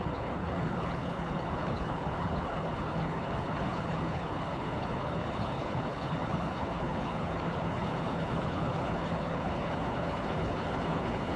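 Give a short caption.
ChME3 diesel shunting locomotive's engine running as the locomotive moves slowly along the track, growing steadily louder as it draws near.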